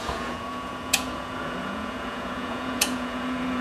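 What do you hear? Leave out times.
QSC PLX power amplifiers being switched on one after another.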